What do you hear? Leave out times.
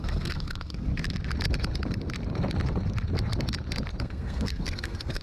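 A mountain bike rattling and clattering at speed over rocks and roots on a rough, wet trail descent: a dense, uneven stream of knocks from the frame, chain and tyres, with a heavy low rumble of wind buffeting the camera microphone.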